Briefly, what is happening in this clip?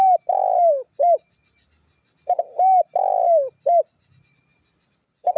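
Spotted dove (tekukur) calling.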